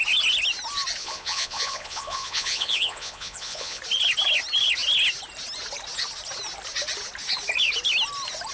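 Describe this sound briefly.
Sooty-headed bulbuls (kutilang) calling.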